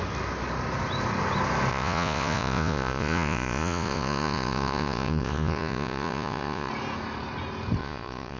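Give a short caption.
A passing motor vehicle.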